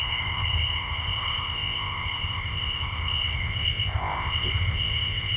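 A night chorus of insects in grassland: a steady high trilling with a faster pulsing trill above it, over a low steady rumble.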